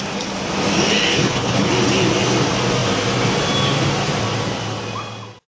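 Busy café room noise: a steady low hum under faint, indistinct background voices, with a child's high voice trailing off at the very start. The sound cuts off suddenly at the end.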